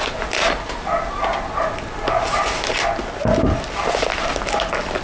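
Scissors snipping and crinkling through a padded plastic mailer, with rustling and crackling as the package is handled. About three and a half seconds in, the scissors are set down on the table with a knock and a low thud.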